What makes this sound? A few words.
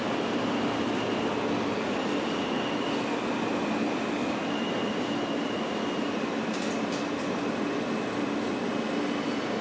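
subway train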